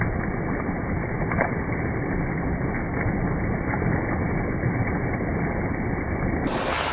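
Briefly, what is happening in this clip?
Creek water rushing steadily over a small rocky cascade, with a couple of faint clicks.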